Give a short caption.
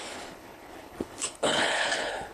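Hand-held bolt cutters biting through heavy-gauge insulated electrical cable: several sharp clicks and snaps, with stretches of hissing, rustling noise between them.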